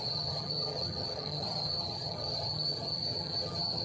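Crickets chirping in a steady, pulsing high trill over a low background hum.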